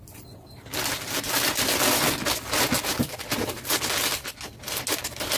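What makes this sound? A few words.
plastic bag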